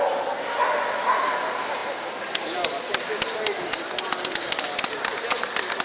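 Spectator chatter, then from about two and a half seconds in, a run of close, sharp hand claps at about three a second as the dogs are gaited around the ring.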